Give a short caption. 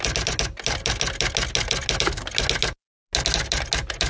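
Typewriter keys clacking in quick runs as text is typed out.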